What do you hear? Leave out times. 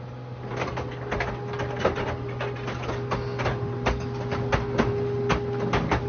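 Hydraulic car crusher running with a steady hum from its pump as its steel lid presses down on a load of truck beds and car K-frames, the scrap metal cracking, popping and crunching over and over.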